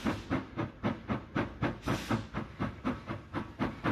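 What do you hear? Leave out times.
Soviet P36 steam locomotive approaching at speed with a passenger train.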